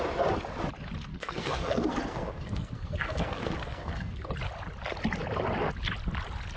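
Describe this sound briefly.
Wind rumbling on the microphone over water lapping and splashing around a sea kayak being paddled.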